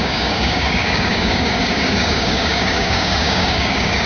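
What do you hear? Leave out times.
BNSF double-stack container freight train, its well cars rolling past at speed: a loud, steady noise of steel wheels running on the rails.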